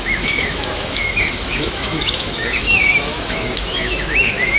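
Small birds chirping: many short calls, some rising and some falling, come thick and fast throughout.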